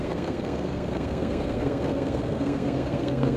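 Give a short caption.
KTM 990 SMT's LC8 V-twin running through a LeoVince aftermarket exhaust while being ridden, at fairly steady revs with its pitch drifting gently up and down. Wind rushes over the microphone throughout.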